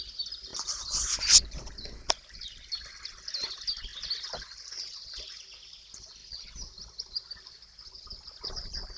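Several birds singing and chirping continuously, high-pitched, over a low steady rumble. About half a second in there is a short loud rush of noise, and a few sharp clicks follow.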